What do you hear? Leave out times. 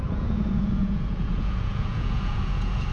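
Yamaha Tracer motorcycle riding along, heard from an on-board camera: a steady low engine note under constant wind and road rush.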